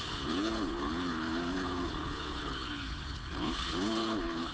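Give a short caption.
KTM SX-F four-stroke motocross bike engine heard from on board, revving up and falling back over and over as the rider accelerates and rolls off around a dirt track.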